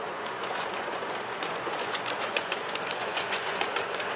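Model railway wagons clicking irregularly as their wheels run over the track joints, over a steady running hiss; the locomotive's own sound is switched off and its motor is not heard.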